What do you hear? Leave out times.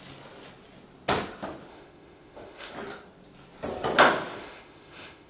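Handling noises on a desk mat.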